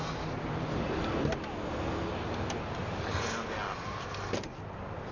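Aluminum trailer entry door being worked by hand: two sharp latch clicks, one about a second in and one near the end, with short rasping sweeps of the door moving between them.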